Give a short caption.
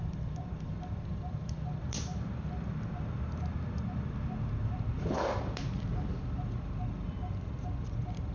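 Metal hand tools clicking and scraping on an OS 46AXII model two-stroke engine as the screws of its rear cover are worked loose. Faint small clicks throughout.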